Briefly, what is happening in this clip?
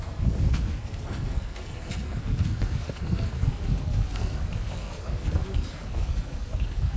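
Wind buffeting the microphone.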